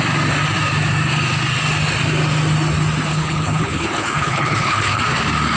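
A motor vehicle's engine running with a steady hum that breaks up about three and a half seconds in.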